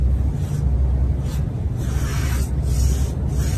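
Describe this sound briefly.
Paintbrush swishing back and forth as it spreads black stain across the wooden face of a sled in long strokes: a series of soft, brief swishes at uneven intervals, over a steady low hum.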